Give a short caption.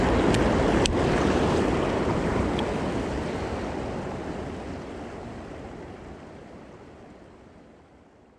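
Rushing water of a shallow river riffle, a steady wash.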